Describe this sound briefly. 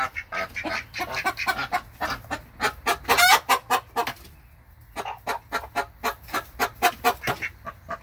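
Domestic fowl calling: a dense run of rapid short calls throughout.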